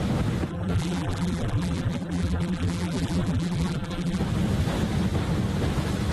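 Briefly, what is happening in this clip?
Rebuilt SR Merchant Navy class 4-6-2 No. 35028 'Clan Line', a three-cylinder steam locomotive, working hard up a 1 in 60 gradient: a loud, rapid, unbroken exhaust beat, heard from an open carriage window.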